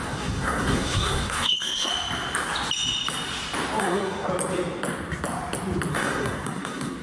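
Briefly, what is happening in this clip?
Table tennis balls clicking off bats and the table in a run of rallies, the hits coming in quick irregular series with pauses between points.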